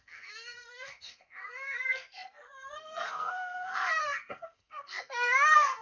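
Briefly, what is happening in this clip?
A young boy crying in a series of rising-and-falling wails, about five of them.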